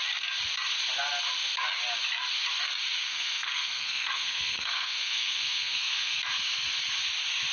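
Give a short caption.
Onion, garlic and ground pork sizzling in a pan as they are sautéed: a loud, steady hiss.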